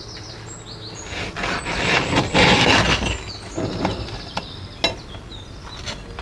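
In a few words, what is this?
meringue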